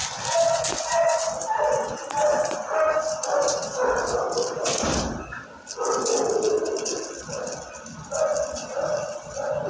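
A dog whining in repeated short, high-pitched cries, with a longer drawn-out whine a little past the middle.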